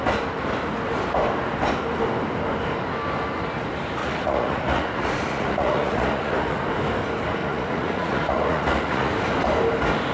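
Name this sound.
train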